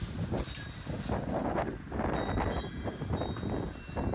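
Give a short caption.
Wind buffeting the microphone as a flag flaps on a metal flagpole. Several short metallic pings ring out at intervals, the halyard fittings knocking against the pole.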